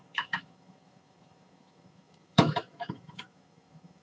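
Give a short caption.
Kittens playing with a feather wand toy: scattered light taps and clicks.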